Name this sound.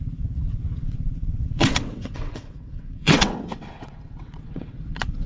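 shotgun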